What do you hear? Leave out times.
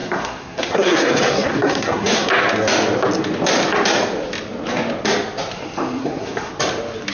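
Wooden chess pieces clacking down on the board and the buttons of a chess clock pressed in quick succession in a blitz game: many sharp clicks, with voices in the background.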